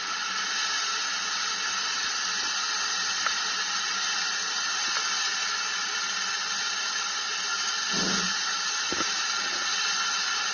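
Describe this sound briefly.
Steam locomotive 'Foxcote Manor', a GWR Manor class two-cylinder 4-6-0, working a train. Steam hisses steadily throughout.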